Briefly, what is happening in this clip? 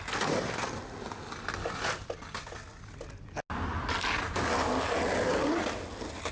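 Skateboard wheels rolling over concrete, with knocks and clacks of the board on tricks and landings, in several short takes that cut off abruptly one after another.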